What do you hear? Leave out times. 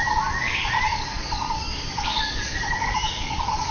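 Jungle ambience.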